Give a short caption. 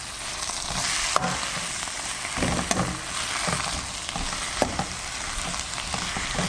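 Shrimp, spring onion and vegetables sizzling in hot oil in a steel wok, stirred and tossed with a metal spoon. The spoon scrapes and clicks against the pan now and then over the steady sizzle.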